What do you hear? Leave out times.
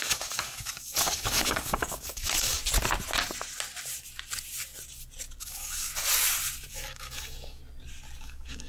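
A sheet of paper being folded and creased by hand: irregular rustling and crinkling, with sharp crackles as fingers press and run along the folds.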